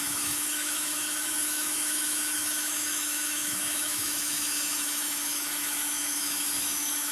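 Electric hand mixer running steadily at one even pitch, its beaters whisking egg yolks with flour, milk and oil into a sponge batter.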